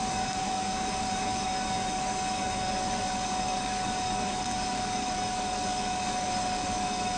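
Steady hiss with a constant electrical hum tone from the helicopter's headset intercom line. No rotor or engine beat comes through.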